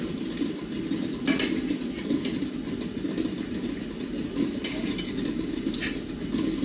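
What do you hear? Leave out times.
Bacon frying on low heat in a pan on a gas stove: a steady low rush.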